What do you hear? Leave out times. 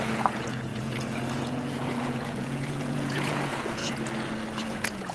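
Motorboat engine droning steadily on the lake.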